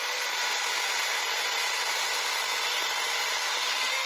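Husqvarna Power Axe 350i battery chainsaw spinning up suddenly and running at full speed with a steady whine as it cuts into an overhead branch.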